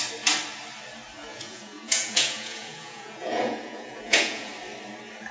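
Bars of small magnetic balls snapping together end to end: five sharp clicks, two quick pairs and then a single one, with a short, softer rolling rustle of balls just before the last click.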